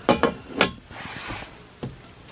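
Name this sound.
clinking objects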